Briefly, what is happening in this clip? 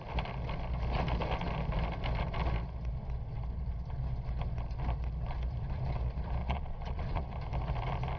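Ford Fiesta 1.2's engine running hard and its tyres on loose dirt and grass, heard from inside the cabin, with frequent knocks and clatter from the rough surface.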